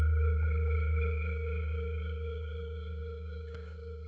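A sustained, bell-like ringing tone made up of several pitches, slowly dying away.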